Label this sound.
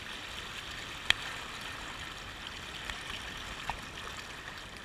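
water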